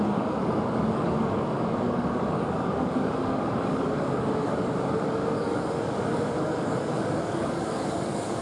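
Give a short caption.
E6 series Komachi shinkansen pulling out of the platform: a steady rush of wheel and running noise, with the traction motors' whine rising slowly in pitch as it gathers speed.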